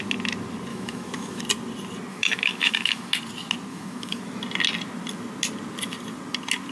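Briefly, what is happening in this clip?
LEGO plastic bricks clicking and clattering as pieces are handled and pressed together.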